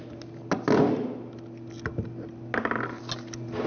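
Light metal clinks and knocks as a caliper bolt, pliers and a steel brake caliper bracket are handled and a cordless tool is set down on a wooden bench. There are two sharp clicks about a second in and a few more near the end.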